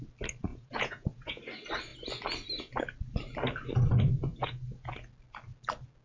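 A person chewing a mouthful of burger close to a microphone: faint, irregular wet mouth clicks and smacks, with a brief low sound about three and a half seconds in.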